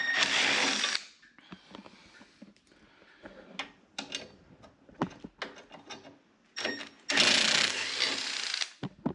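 Power drill-driver backing out the screws that hold a dishwasher door hinge. The motor runs twice, for about a second each time, once near the start and once near the end, with clicks and knocks of the bit and the metal hinge in between.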